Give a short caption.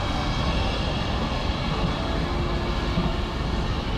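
Steam locomotive and train at the platform: a steady rumble and hiss with no beat of exhaust beats.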